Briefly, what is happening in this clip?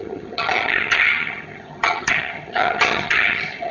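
About eight sharp clacks of carom billiard balls striking each other, heard from neighbouring tables.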